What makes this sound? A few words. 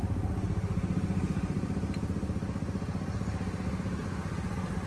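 traffic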